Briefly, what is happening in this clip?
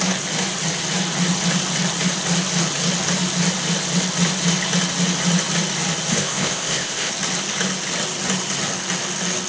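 A car alternator converted into a brushless motor running, spinning a bicycle's chain drive and rear wheel: a steady mechanical whirring hum.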